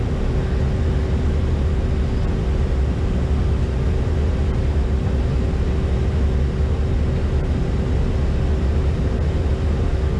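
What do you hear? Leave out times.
Cabin noise of a Mitsubishi (Bombardier) CRJ-700 regional jet on approach, heard at the window. It is a loud, steady, deep rumble of airflow and its General Electric CF34 turbofans, with a steady hum running through it.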